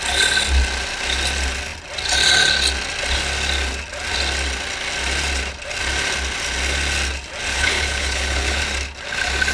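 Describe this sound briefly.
Longarm quilting machine stitching, a faint steady mechanical chatter over a low hum that swells and eases unevenly as the machine is moved.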